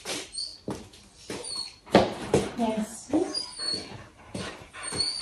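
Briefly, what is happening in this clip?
A dog whimpering softly, with faint talk from a television and light knocks.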